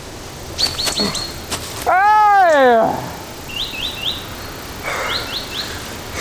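Short high bird chirps in quick groups of three or four, with one drawn-out meow-like call, rising then falling, about halfway through.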